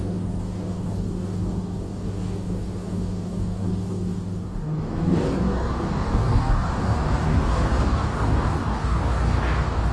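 A steady low hum, then from about four and a half seconds in, the rumble of road traffic passing on a nearby street.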